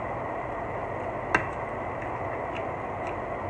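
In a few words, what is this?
fork on dish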